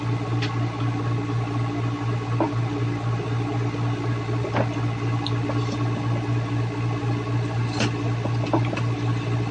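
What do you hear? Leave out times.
A person eating a sandwich: soft chewing and small handling clicks over a steady low hum.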